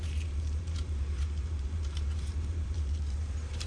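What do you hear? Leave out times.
Nitehawk street sweeper truck's engine running steadily with a deep low drone and scattered light clicks and knocks.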